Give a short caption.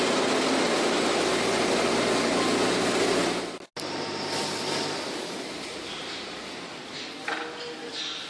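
Loud, steady machine noise with a low droning hum, like a running engine or motor.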